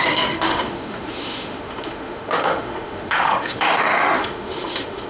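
Small plastic draw capsules clattering against a glass bowl as one is picked out. Then a few sharp separate clicks and a short scrape as the capsule is handled and twisted open.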